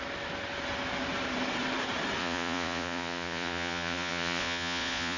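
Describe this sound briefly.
Ex-TEE Rheingold passenger coaches rolling past on the rails in a steady, continuous rumble of wheels and running gear.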